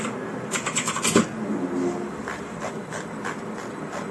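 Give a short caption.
Typing on a mechanical keyboard.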